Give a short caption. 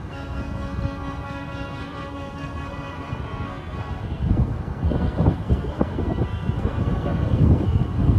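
Car horns honking in moving traffic.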